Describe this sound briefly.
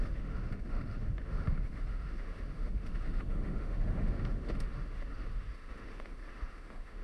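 Upland hardtail mountain bike descending a rocky trail: wind buffeting the microphone, tyres crunching over rock and gravel, and the bike rattling and knocking over the bumps.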